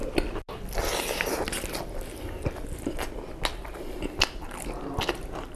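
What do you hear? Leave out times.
Close-miked chewing and biting of a mouthful of rice and spicy buffalo meat eaten by hand: wet mouth clicks and crunches, irregular and continuous.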